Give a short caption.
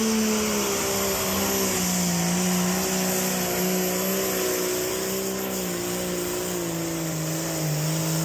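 Diesel pulling tractors running at full throttle while hauling a weight sled down the track, loud, with the engine pitch sagging and climbing again.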